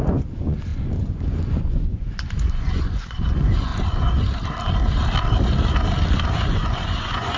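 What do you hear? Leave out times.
Strong wind buffeting the camera microphone in a snowstorm, a loud, uneven rumble.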